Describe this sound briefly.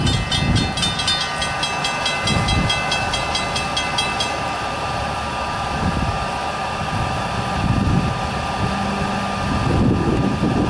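Air horn of an approaching freight train's lead diesel locomotive, a GE ES44AC, sounding for the grade crossing.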